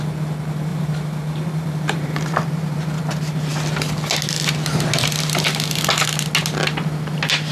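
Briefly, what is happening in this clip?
Plastic screen-protector film being peeled from its backing and handled over a tablet's glass.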